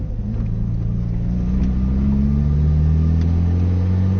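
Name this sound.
car engine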